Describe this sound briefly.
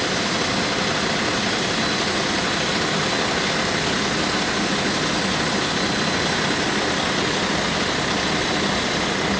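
Kenworth semi-truck's diesel engine running steadily at low revs while the rig creeps slowly, bringing the lowboy's detachable neck up to the trailer deck.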